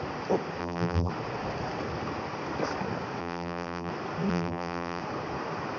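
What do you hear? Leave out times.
River water flowing steadily.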